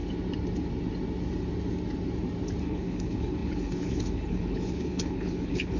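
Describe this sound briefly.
Steady low hum of a parked car idling, heard from inside the cabin, with a few faint clicks of chewing.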